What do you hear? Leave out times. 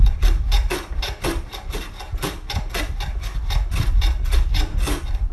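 Small wooden hand plane cutting along the edge of a board in quick, repeated back-and-forth strokes, each stroke a rasping swish as the blade takes off a shaving.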